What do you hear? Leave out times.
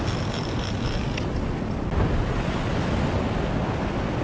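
Ocean surf breaking and washing over a rock platform, a steady rushing wash with wind buffeting the microphone.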